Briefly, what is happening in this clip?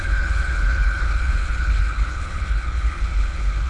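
1991 Camaro Z28 1LE running at speed, heard through a camera mounted low on the outside of the car: heavy wind rumble on the microphone over road noise, with a steady high whine that wavers in pitch.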